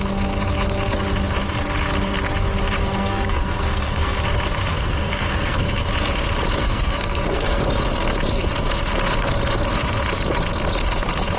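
Bicycle tyres rolling over a gravel trail, with scattered clicks and rattles from the bike and wind rumbling on the microphone.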